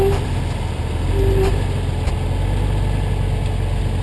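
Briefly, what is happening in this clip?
Jeep Cherokee engine running at low speed as the truck crawls through deep snow.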